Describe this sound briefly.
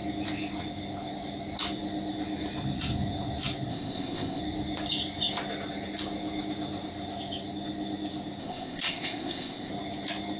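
Eating sounds close to the microphone: a man chewing roti with chicken curry.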